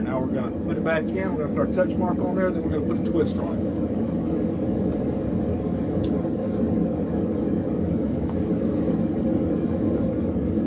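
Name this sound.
hammer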